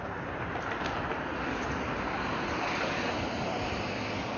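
Steady city street traffic noise, mostly low-pitched, with no single event standing out.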